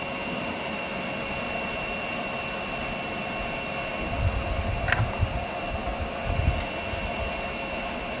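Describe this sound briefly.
Electric blower running steadily with a whine, forcing air through a steel pipe into a charcoal-fired furnace that is melting aluminium.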